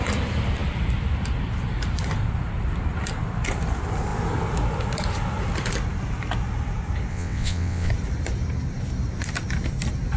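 Low rumble of wind buffeting the microphone outdoors, with scattered light clicks and ticks.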